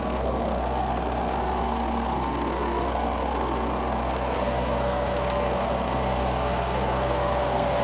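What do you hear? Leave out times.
Sawmill machinery running steadily and loud: the mill's engine and drive run at a constant pace with no breaks.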